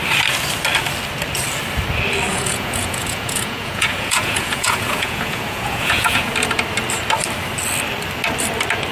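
Irregular small, sharp clicks and ticks, a dozen or so spread over several seconds, with the loudest about three-quarters of the way through, like small plastic parts and hand tools being handled over a faint steady hiss.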